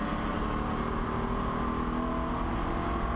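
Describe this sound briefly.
Race car engine heard from inside the cockpit under hard acceleration, its revs climbing through each gear and dropping back at the upshifts a few times, over constant road and wind noise.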